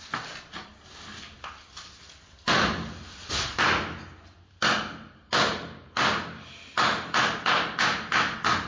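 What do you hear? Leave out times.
A large ceramic floor tile being struck again and again as it is bedded into the mortar beneath.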